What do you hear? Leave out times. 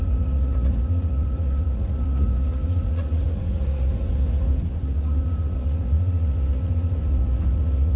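Cat 390F L excavator's diesel engine working steadily under load, heard from inside the cab.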